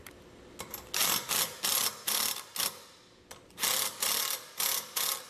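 Cordless drill/driver running in a series of short trigger bursts as it drives in the fasteners that mount a six-way trailer connector bracket, in two runs with a pause about halfway.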